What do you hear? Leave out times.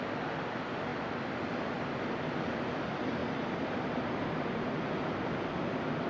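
Steady roar of ocean surf breaking and washing along the shore: a constant, even hiss and rumble.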